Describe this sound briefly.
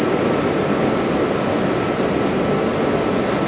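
Hanoi Cát Linh–Hà Đông metro train running along the line, a steady rumble with a faint steady tone, heard from inside the carriage.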